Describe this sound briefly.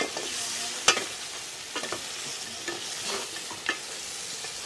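Metal spoons clinking and scraping against a metal cooking pot as food is stirred and scooped out, in sharp irregular clicks over a steady hiss.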